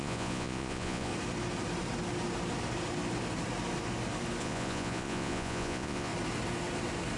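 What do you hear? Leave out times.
A steady, low mechanical drone that does not change.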